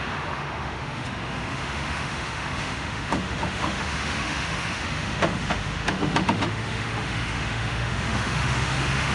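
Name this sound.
vehicle engine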